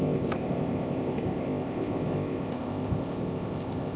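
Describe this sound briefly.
Mountain torrent rushing steadily over rocks, fed by a small waterfall pouring just upstream.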